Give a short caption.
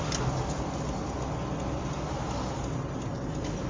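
Road and engine noise inside a moving car's cabin: a steady low rumble with tyre hiss.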